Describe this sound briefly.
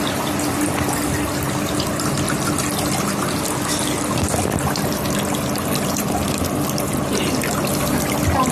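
Water from a small decorative tabletop fountain falling steadily into a shallow metal tray of water, with a faint steady hum underneath.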